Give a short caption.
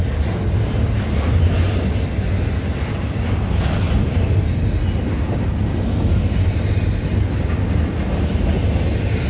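Canadian National double-stack container freight train passing close by: a steady rumble of wheels on rail, with a few sharp clanks from the cars now and then.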